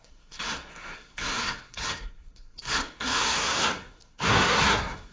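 Harbor Freight 2,500 lb electric winch run in short bursts of about a second, straining against a 1200 lb fishing magnet that is still holding fast to the steel.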